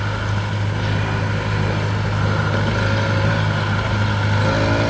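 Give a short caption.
Engine of a child's small motorbike running, growing steadily louder as it approaches, with brief changes in pitch now and then.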